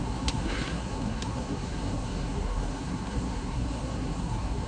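Steady low hum and hiss of background machine and room noise, with a faint steady high tone and two faint clicks about half a second and a second in.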